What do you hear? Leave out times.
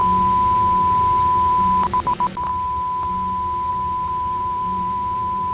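Steady 1 kHz test tone, the reference tone that goes with television colour bars, over a hiss.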